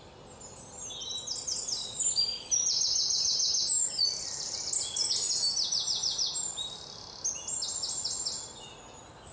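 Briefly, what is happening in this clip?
Outdoor ambience of small birds calling: high-pitched chirps and short trilled phrases, repeated throughout, over a faint steady background hiss.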